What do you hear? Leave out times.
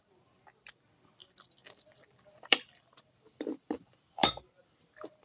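A person chewing a mouthful of fish stew and rice close to the microphone: scattered soft, wet mouth clicks and smacks.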